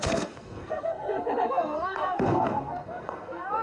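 Bottle rocket launching from a glass bottle with a short hissing whoosh, then a crack and a louder bang about two seconds later as it bursts in the air.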